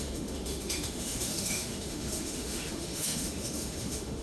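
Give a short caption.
52-inch Hunter Westminster ceiling fan running at speed: a steady rush of air from the blades.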